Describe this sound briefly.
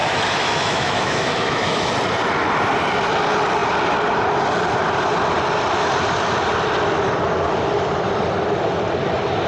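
Boeing 737-400's twin CFM56-3 turbofan engines at taxi power.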